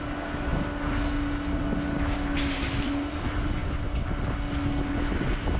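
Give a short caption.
A motor running steadily with a constant hum, over a low rumble of wind buffeting the microphone.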